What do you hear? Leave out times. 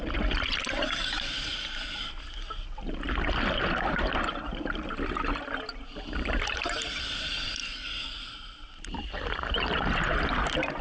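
Scuba diver breathing through a regulator underwater.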